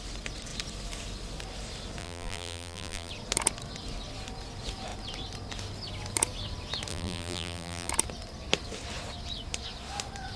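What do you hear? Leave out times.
Straw fire crackling in the firebox of a mud-and-straw village bread oven.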